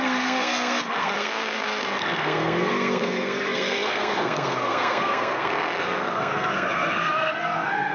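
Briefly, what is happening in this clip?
Nissan S-chassis drift cars sliding through a cone course: engines revving up and down again and again, with tyres squealing throughout.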